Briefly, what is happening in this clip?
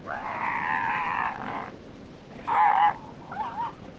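A series of high-pitched animal squeals: about five separate calls with wavering pitch.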